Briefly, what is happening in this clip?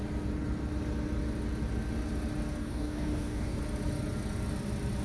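Ferry's engines droning steadily: a low rumble with a few held humming tones over it.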